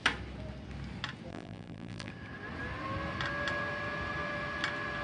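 MultiPro TIG 200A-SA inverter welder being switched on: a sharp click, then about two seconds later its cooling fan starts, rising briefly in pitch and then running with a steady whine.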